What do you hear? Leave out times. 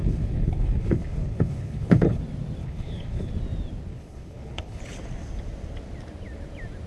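Wind rumbling on the microphone and water sounds around a plastic kayak while fish and fishing rod are handled.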